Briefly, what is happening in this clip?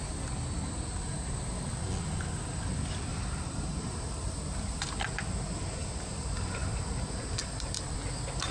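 Steady high-pitched insect chorus, with a few short sharp clicks.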